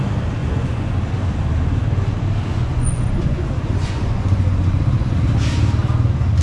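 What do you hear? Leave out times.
Street traffic: a steady low rumble of vehicle engines.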